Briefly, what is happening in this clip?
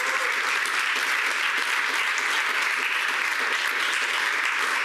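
Audience applauding steadily: a dense patter of many hands clapping.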